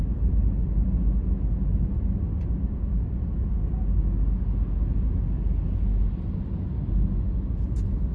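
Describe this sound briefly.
Steady low rumble of a car driving.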